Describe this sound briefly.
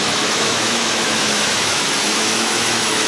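Light modified pulling tractor's engine running at full throttle under load as it drags the pulling sled.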